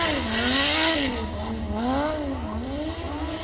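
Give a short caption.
Lamborghini Gallardo's V10 engine revving up and down over and over while the car drifts, with bursts of tyre squeal and sliding.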